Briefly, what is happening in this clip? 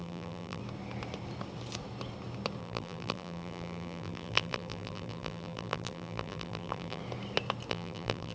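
Fingers and thumb rubbing clear vinyl stencil film down onto a plastic disc golf disc to press out air bubbles.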